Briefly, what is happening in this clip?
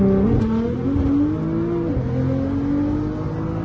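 Car engine pulling hard at high speed, heard from inside the cabin over heavy wind and road noise: its pitch climbs slowly.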